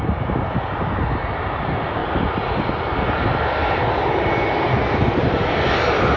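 Twin-engine jet airliner, a British Airways Airbus A320, on final approach to land. Its engine noise grows steadily louder as it comes closer, and a faint whine joins it about halfway through. Low gusty rumbling, like wind on the microphone, is heard at the very start.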